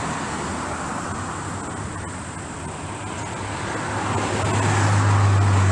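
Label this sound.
road traffic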